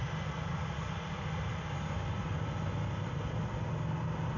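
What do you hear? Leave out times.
Twin jet engines of a Citilink Airbus A320-family airliner running at high power as it rolls along the runway. The noise is steady and loud.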